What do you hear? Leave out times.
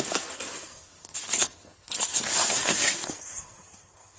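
Nylon snowmobile cover rustling and crumpling in irregular bursts as it is pulled off and handled.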